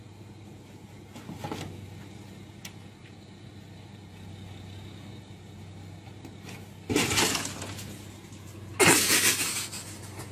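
Two sudden loud crashes about two seconds apart in the second half, each trailing off over about a second, over a steady low hum.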